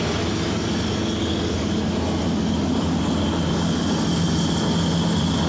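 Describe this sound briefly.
New Holland TC5.30 combine harvester running its threshing works: the threshing drum, belts and pulleys turning over a steady engine drone with a constant hum, in a test run of the thresher.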